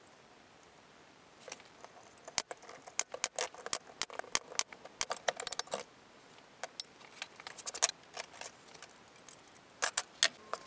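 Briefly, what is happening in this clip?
Thin strips of old copper clinking and clattering against each other and the bench as they are handled and laid out, in irregular bunches of sharp metallic clicks with a few louder snaps.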